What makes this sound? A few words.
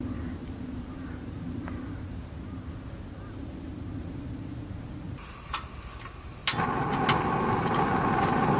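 gas burner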